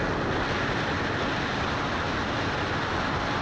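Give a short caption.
RC plane's electric motor and propeller running in flight, a thin steady whine under rushing wind noise on an onboard keychain camera's microphone.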